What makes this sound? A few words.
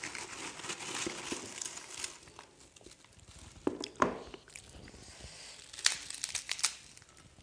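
crackers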